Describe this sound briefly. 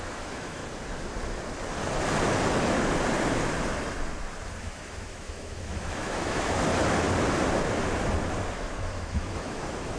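Small sea waves breaking and washing up a sandy beach.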